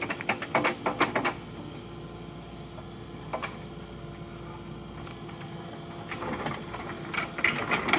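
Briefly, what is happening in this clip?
Compact excavator's diesel engine running steadily while its steel bucket scrapes and clatters against rocks, setting stones along a gravel driveway edge.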